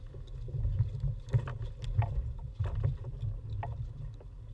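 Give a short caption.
Wind rumbling on the microphone and water slapping against the hull of a small open boat at sea, with frequent short knocks and splashes throughout.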